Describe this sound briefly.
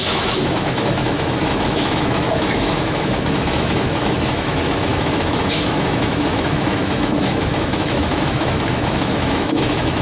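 Diced onion sizzling steadily in olive oil in a nonstick frying pan as it softens, with a few light knocks of a wooden spatula stirring it.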